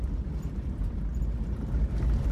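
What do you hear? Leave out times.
A vehicle driving along a rough dirt track, heard from inside the cabin: a steady low rumble of engine, tyres and wind.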